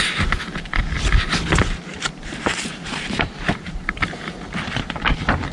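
Footsteps of a person walking: irregular steps with sharp scuffs and low thuds every half second to a second, the strongest about three and five seconds in.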